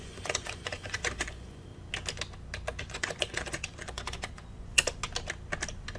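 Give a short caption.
Typing on a computer keyboard: quick runs of key clicks with a few short pauses.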